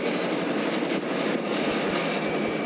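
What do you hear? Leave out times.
Tractor engine running loud and steady while pulling a homemade potato planter through the soil.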